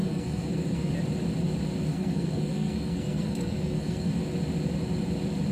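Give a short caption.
Cabin noise of a jet airliner taxiing onto the runway: a steady low rumble from the engines and airframe, with a few faint held tones in the hum.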